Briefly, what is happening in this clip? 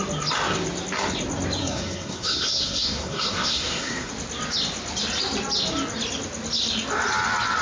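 Peahens pecking and foraging in a bed of chopped greens: scattered sharp taps and rustles.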